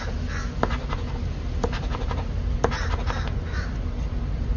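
Poker-chip scratcher rubbing the coating off a paper scratch-off lottery ticket in short scratchy strokes, with a few sharp ticks about a second apart.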